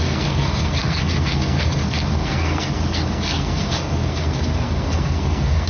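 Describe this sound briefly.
A stylus tapping and brushing on a tablet's glass screen in many short strokes, over a steady low hum.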